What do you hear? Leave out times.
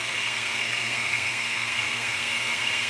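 Countertop blender running steadily on its milkshake setting, blending banana, yogurt and milk. The motor gives a constant high whine over a low hum.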